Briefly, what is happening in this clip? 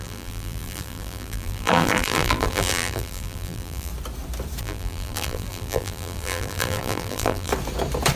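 Rustling and crinkling as a reel of LED light strip and its packaging are handled.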